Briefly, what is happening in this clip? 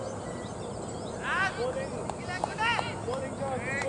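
Distant voices of players calling out in a few short shouts over a steady outdoor hiss.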